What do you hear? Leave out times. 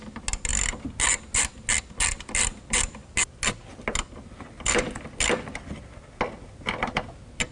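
Hand socket ratchet with a 7 mm socket clicking in quick runs as it backs out 7 mm screws from a plastic bumper support piece.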